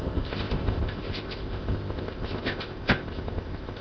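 Small clicks and taps of a plastic robot toy's joints being moved by hand through its transformation, with one sharper snap about three seconds in, over a low steady hum.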